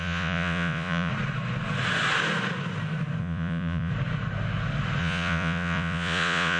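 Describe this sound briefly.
Ship-launched Kalibr cruise missile lifting off.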